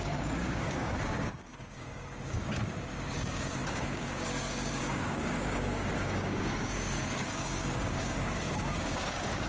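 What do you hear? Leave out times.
Side-loading garbage truck idling at the kerb while its hydraulic arm lifts and tips wheelie bins into the body.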